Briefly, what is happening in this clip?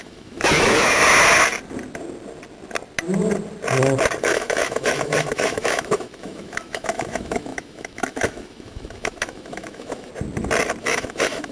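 Indoor airsoft skirmish.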